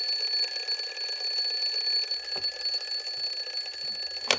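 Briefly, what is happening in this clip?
Mechanical twin-bell alarm clock ringing continuously, starting just after the opening silence.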